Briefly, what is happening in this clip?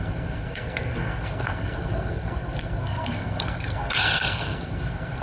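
Small plastic clicks and knocks from a National 7.2 V cordless drill being handled.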